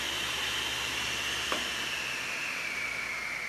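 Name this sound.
table saw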